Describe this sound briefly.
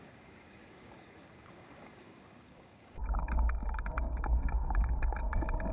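Water gurgling and sloshing.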